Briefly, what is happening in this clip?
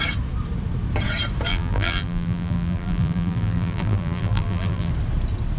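Meat cleaver chopping roast duck on a thick wooden chopping block.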